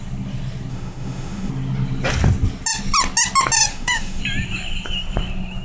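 A quick run of high squeaks about two and a half seconds in, then a long, thin high squeal near the end, as a miniature pinscher chews on its plush bone toy.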